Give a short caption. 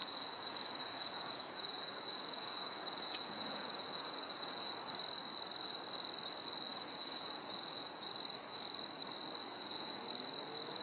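Steady high-pitched chirring of crickets over a dull, even background noise.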